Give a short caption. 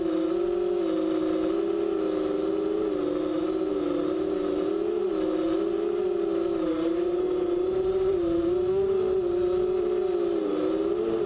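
Electric motors and propellers of an FPV drone whining, heard through its on-board camera.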